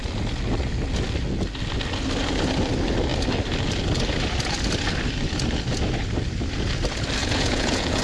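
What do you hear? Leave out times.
Wind buffeting the camera microphone over the rattle and crunch of a mountain bike rolling down loose, dusty dirt singletrack.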